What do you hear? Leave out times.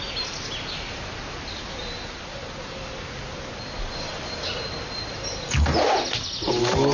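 Woodland birds chirping over quiet outdoor ambience.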